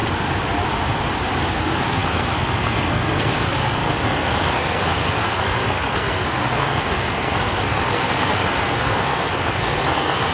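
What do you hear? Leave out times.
Steady hiss of rain and street traffic.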